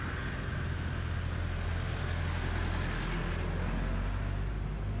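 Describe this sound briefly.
Tractor engines and other vehicles running as they drive past one after another in a procession.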